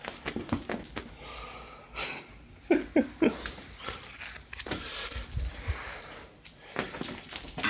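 Handling rustle and soft knocks, with three short pitched vocal sounds in quick succession about three seconds in.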